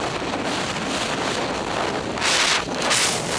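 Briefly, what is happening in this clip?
Air rushing over the onboard camera microphone of a high-power rocket falling fast with its parachute deployed but not opened: loud steady wind buffeting.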